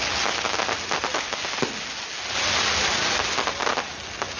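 Fireworks crackling overhead: a dense fizz of countless tiny pops from gold crackle shells, swelling in two waves, with a few sharper pops mixed in.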